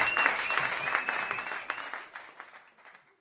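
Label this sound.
applause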